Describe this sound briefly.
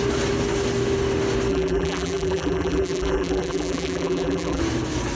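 Kenmore clothes dryer running with a steady hum, working again after its blown fuse was replaced.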